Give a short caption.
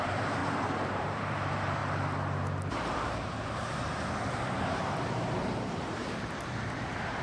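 Road traffic on snowy, wet pavement: vehicle engines and tyre noise.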